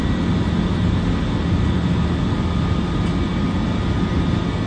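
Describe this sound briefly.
Airbus A321 heard from inside the cabin while taxiing: the engines at low thrust give a steady low rumble with a few faint high whines over it.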